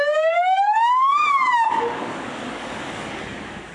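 Ambulance siren wailing: one long rising sweep that turns and starts to fall, cut off abruptly a little under two seconds in. After it, steady street and traffic noise.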